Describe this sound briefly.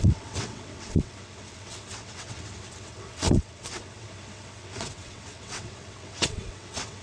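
A series of about six dull thumps at irregular intervals.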